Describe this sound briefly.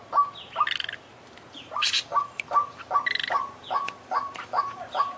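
Caged oriental magpie-robin (kacer) singing hard.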